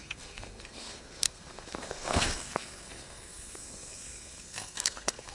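Spinning rod and reel being handled: a short swish about two and a half seconds in and a quick run of small clicks near the end.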